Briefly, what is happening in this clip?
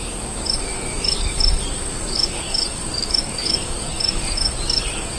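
Forest insects: a steady high-pitched drone with a quick, regular chirping over it, and fainter irregular high sounds in between.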